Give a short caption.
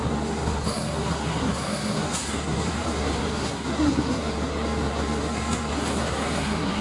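CFR class 060-DA diesel locomotive hauling a passenger train past.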